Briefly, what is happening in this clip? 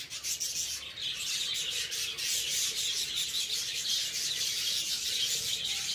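A large colony of budgerigars chattering and chirping together.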